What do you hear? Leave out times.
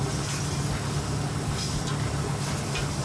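Steady low mechanical drone of a machine running, unchanging throughout, with a few faint clicks on top.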